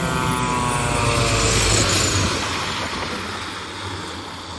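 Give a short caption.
Fire engine passing close with its siren sliding steadily down in pitch.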